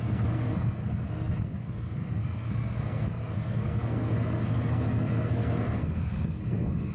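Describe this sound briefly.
New Holland CX 860 combine harvester working a wheat field: a steady loud engine drone under a dense rushing hiss from the header and threshing gear.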